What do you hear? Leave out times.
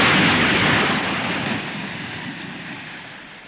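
Big splash of a car plunging into water.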